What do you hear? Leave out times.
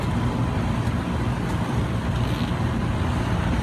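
Steady low outdoor background rumble with a faint hum, broken by a few brief soft rustles.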